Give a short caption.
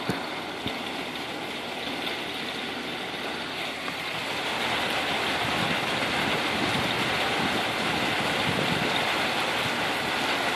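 Scattered drops ticking sharply on a car.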